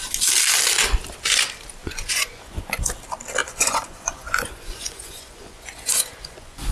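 Dry tree bark being snapped and crumbled by hand, with a loud crunching crackle about half a second in. Scattered light clicks and knocks follow as pieces of bark and wood are laid on the firewood in a brick hearth to feed a small new fire.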